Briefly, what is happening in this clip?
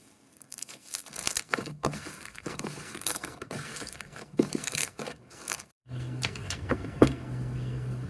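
Hands squeezing and stretching slime, with scattered soft crackles.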